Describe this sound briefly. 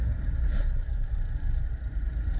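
80cc go-kart engine running during a race, its pitch rising and falling with the throttle over a deep, steady rumble, with brief dips in loudness.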